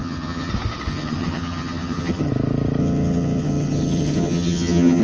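A group of cruiser motorcycles riding past on a paved road. Their engines grow louder as they approach, with rises and falls in pitch, and are loudest about four and a half seconds in as the lead bike goes by close.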